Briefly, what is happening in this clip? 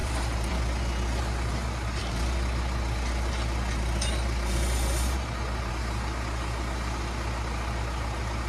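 John Deere 310SJ backhoe's four-cylinder diesel engine running steadily as the machine is driven over gravel.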